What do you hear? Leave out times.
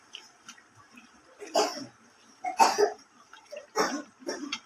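A hand squishing chicken pieces through a thick, wet masala marinade in a steel bowl.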